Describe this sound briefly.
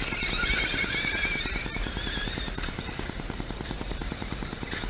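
Electric RC truck's motor whining, its pitch wavering up and down with the throttle, over a steady low rumble.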